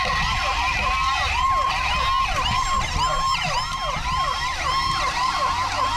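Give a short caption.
Several emergency-vehicle sirens sounding at once.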